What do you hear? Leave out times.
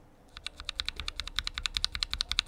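Fast continuous typing on a Drevo Joyeuse low-profile mechanical keyboard with Kailh Choc Red linear switches, a rapid run of keystroke clicks.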